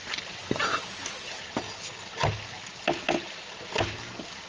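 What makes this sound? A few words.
wood chopping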